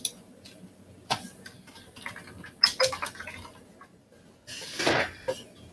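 Scattered computer mouse clicks and keyboard keystrokes while a name is typed into a form, with a short soft rush of noise about five seconds in.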